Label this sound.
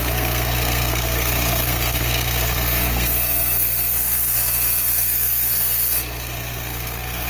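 bench grinder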